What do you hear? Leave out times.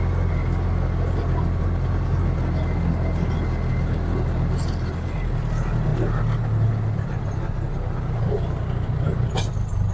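A motor vehicle's engine running steadily with a low hum.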